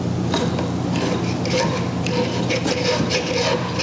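Stiff Spectre cord being pushed through a pass-through and worked down inside a kayak hull: irregular scratching and ticking as the cord rubs along, over a steady low hum.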